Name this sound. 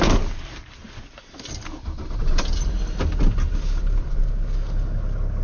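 van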